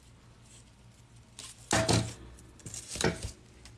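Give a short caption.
Metal jump rings clinking and pliers clicking and knocking against the work surface as rings are closed into a chainmail jelly cube.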